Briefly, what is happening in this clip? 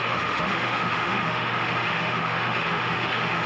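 Metal lathe running with its chuck spinning a motorcycle suspension linkage part: a steady machine hum with a thin steady high tone and faint rapid ticking over it.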